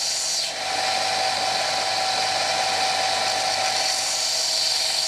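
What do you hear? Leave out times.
Small stationary belt sander running.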